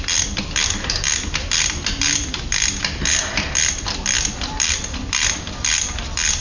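Hand socket ratchet being swung back and forth on a bolt, about two strokes a second, each backstroke a short run of pawl clicks.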